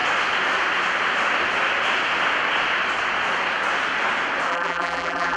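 Audience applauding, a steady wash of clapping that eases slightly near the end.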